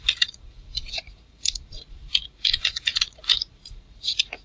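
Computer keyboard being typed on: irregular short key clicks in small clusters.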